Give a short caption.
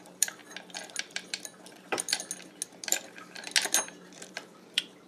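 A metal roller chain rattling and clinking as it is handled and fitted over the transmission sprockets in an aluminium engine case.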